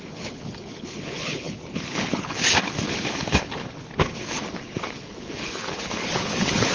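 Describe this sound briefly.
A nylon sleeping bag being handled and rustled inside a tent, with a zipper being pulled and short scrapes and clicks throughout.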